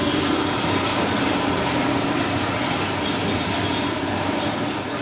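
A steady mechanical rushing noise, like a blower or fan running, with a faint hum in it.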